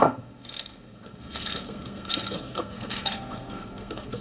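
Kitchen handling sounds: one sharp knock just after the start, then faint scattered clicks and clinks of utensils.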